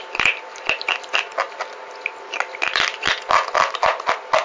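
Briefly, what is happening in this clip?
Close-miked crunching and chewing of edible baked clay bars being bitten and ground between the teeth, a run of crisp cracks and crackles.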